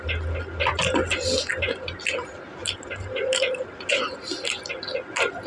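Close-miked chewing and mouth sounds of a person eating an onion pakoda: many short, irregular wet clicks and smacks.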